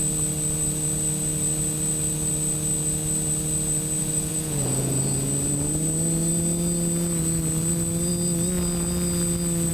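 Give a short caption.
TBS Discovery quadcopter's electric motors and propellers buzzing steadily as heard from the onboard camera, with a thin high whine over them.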